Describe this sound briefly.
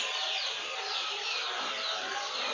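A flock of young native chickens (ayam kampung) chirping and peeping without a break, many short calls overlapping.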